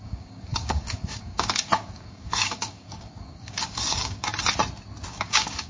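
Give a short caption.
A hand tossing and squeezing shredded bamboo mushrooms with spice powder in a stainless steel bowl.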